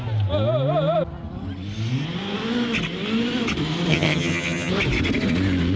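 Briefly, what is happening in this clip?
Rally cars on a gravel stage, one after another (Škoda Fabia and Citroën DS3 rally cars): engines revving hard, their pitch climbing and dropping with each gear change and lift through the corners, with gravel sprayed by the tyres.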